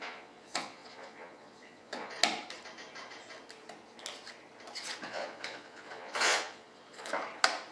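Hands working modeling clay along the edge of a parting board: scattered short scrapes and rubs with a few sharp clicks and taps, the loudest a click about seven and a half seconds in.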